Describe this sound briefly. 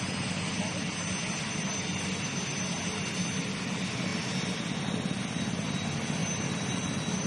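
Light army helicopter's turboshaft engine running steadily on the ground, a continuous turbine whine with thin high tones over a broad rushing noise.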